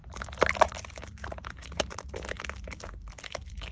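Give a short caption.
Hands squeezing and working thick Dove shea butter soap lather.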